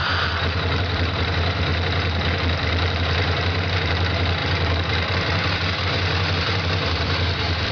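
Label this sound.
motorcycle engine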